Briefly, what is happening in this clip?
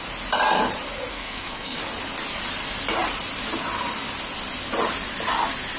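Shredded potato and spice paste sizzling in hot oil in a metal karai, with a metal spatula scraping and stirring through it a few times.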